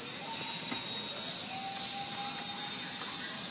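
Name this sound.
cicadas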